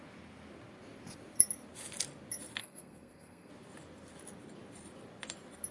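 Broken terracotta clay-pot shards clicking and crackling: a burst of sharp, brittle clinks about one and a half seconds in, opening with one loud click, then a few more clicks near the end.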